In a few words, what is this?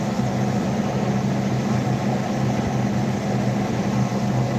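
kitchen appliance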